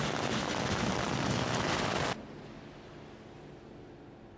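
Heavy rain falling on a wet street and pavement, a dense steady patter of countless drops. It cuts off abruptly about two seconds in, leaving only a faint hiss.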